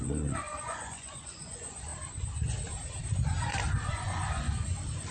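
A chicken clucking in short calls in the background, with one sharp tap a little past halfway through.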